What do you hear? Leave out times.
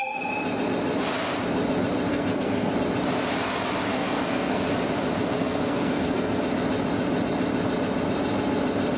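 DE10 diesel-hydraulic locomotive's engine running with a steady hum.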